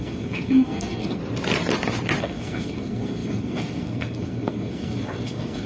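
A plastic cheese packet rustling and crinkling as it is handled and set down on the mat, a few short crinkles and taps, loudest just before two seconds in, then only faint ticks.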